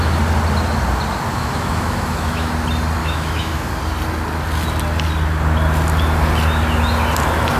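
Outdoor ambience: a steady low mechanical hum throughout, with faint bird chirps through the middle.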